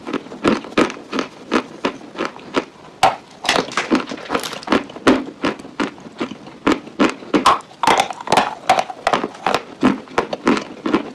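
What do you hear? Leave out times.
Dry Turkestan white clay being bitten and chewed.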